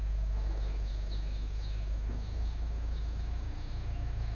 北投區桃源里, Taipei City - Morning in the park
Morning in the park, Sony PCM D50 + Soundman OKM II
台北市 (Taipei City), 中華民國, 22 June 2012